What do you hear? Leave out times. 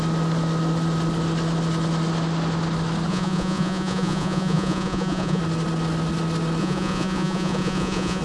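Kawasaki jet ski's engine running steadily under way, an even hum, with wind buffeting the microphone.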